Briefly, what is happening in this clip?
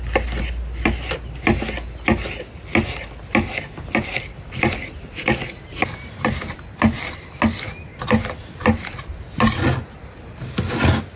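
Knife chopping on a wooden cutting board.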